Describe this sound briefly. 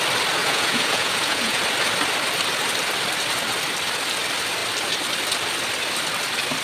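Steady rush of water.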